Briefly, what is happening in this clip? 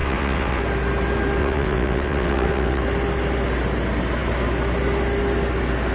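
Combine harvester running while cutting rice, heard from on board: a loud, steady engine and machinery drone with a constant whine over it.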